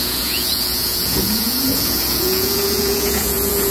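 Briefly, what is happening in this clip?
CNC router running with its vacuum hold-down pump going steadily.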